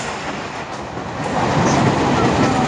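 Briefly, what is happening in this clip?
Two trains passing close on adjacent tracks: the rumble and wheel clatter of a crowded suburban electric local train's coaches rushing past, heard through the open window of a moving train.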